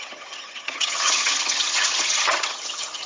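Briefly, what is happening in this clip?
A plucked turkey being pushed down into a bucket of ice water: water sloshing and splashing over the rim.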